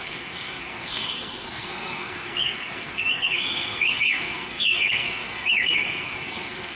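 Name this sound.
songbird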